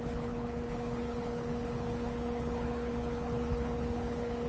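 A steady electrical hum: one low tone with higher overtones, unchanging, over faint room noise, with a single sharp click at the very end.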